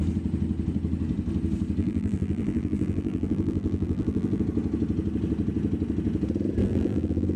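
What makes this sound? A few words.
motorcycle exhaust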